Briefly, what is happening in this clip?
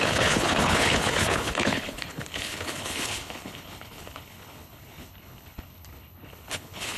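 Tissue paper rustling and crinkling in irregular bursts as a Boston terrier digs his nose and paws into a gift bag.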